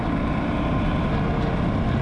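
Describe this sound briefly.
Motorcycle engine running steadily while riding, mixed with wind and road noise.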